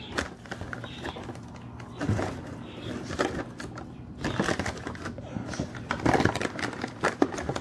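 Dry leaf litter in a terrarium crackling and rustling, with scattered sharp clicks that come thickest in the second half.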